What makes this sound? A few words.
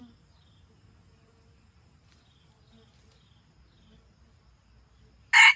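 rooster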